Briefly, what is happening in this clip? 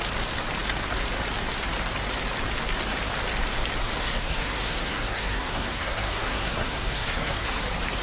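Steady rain falling on a surface.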